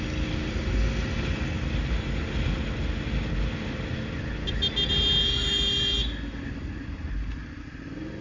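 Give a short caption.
Motorcycle engine running steadily while riding in traffic, with wind rumble on the microphone.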